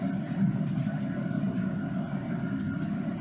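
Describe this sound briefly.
Steady rumble of road traffic with no break or change in level, a recorded city-traffic ambience heard through the theatre's speakers.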